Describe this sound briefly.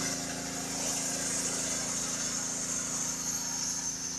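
Homemade sawmill driven by a small petrol engine, running and cutting a log, with a loud high hiss from the blade in the wood over a steady engine note.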